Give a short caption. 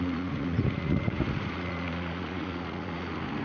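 Quarry machinery running: a diesel engine note that steps up and down in pitch over the steady din of a stone crushing and screening plant.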